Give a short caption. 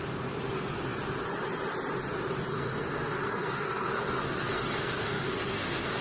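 Steady engine noise of a taxiing Air France Boeing 777 airliner, mixed with the running engines of the airport fire trucks pumping the water-cannon salute. It grows slightly louder.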